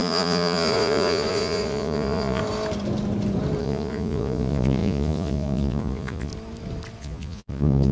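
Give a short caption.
Rally cars at full throttle on a gravel stage.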